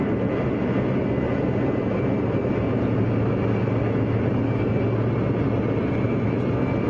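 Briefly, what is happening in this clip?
Steady roar of an airliner cabin in flight, engine and airflow noise with a low hum underneath.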